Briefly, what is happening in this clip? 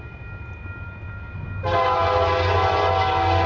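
Air horn of an approaching Union Pacific diesel freight locomotive, blowing for the grade crossing.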